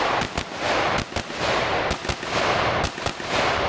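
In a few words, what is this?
rifle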